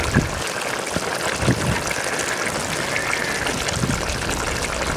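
Duck curry simmering in a steel pot over a wood fire: a steady bubbling hiss, with a few soft knocks.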